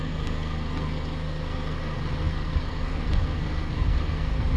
Sound effects > Other mechanisms, engines, machines
clip auto (22)
Auto, Avensis, Toyota